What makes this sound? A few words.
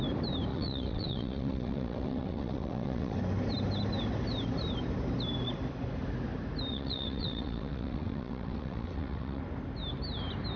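bird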